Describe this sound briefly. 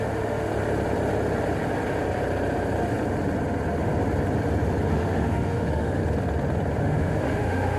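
BMW R1100RT's boxer twin running at low convoy speed.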